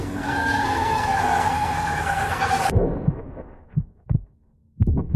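Car tyres screeching in a skid, a steady high squeal that starts abruptly and cuts off suddenly after about three seconds. Then a low, muffled heartbeat: paired thuds roughly once a second.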